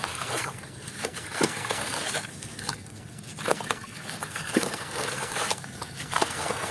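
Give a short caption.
Hands crumbling and squeezing soaked sandy lumps over a tub of water: gritty crunching in irregular bursts, with grains and pieces splashing and trickling into the water.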